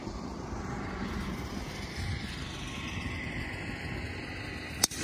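Golf driver striking a teed ball: a single sharp crack near the end, over a steady low background rumble.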